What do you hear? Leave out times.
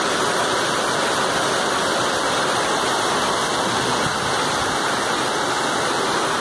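Heavy rain falling steadily on tree leaves and the ground, an even hiss of water.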